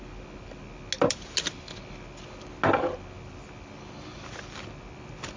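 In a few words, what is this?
brush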